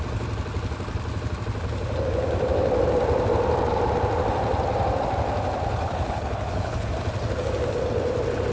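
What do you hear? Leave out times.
Several ATV engines idling with a steady low hum.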